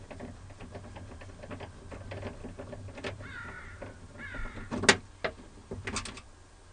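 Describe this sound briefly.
Hand tool clicking and knocking against the sheet-metal door frame of a Chevrolet Avalanche as the bolts holding the power window regulator assembly are loosened, over a steady low hum.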